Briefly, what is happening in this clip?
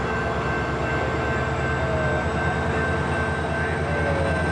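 SunRail MP32PH-Q diesel-electric locomotives running at a station.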